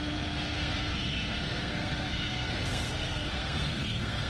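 Steady machine noise with a constant low hum, unchanging in level.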